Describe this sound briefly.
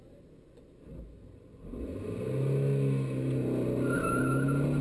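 Renault Twingo Gordini slalom car heard from inside the cabin, its engine revving up and falling back again and again through the gears, with tyres squealing briefly several times in the turns.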